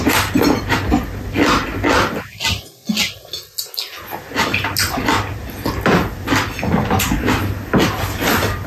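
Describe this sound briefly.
Close-miked chewing and lip-smacking of a person eating rice and saucy braised pork spareribs by hand.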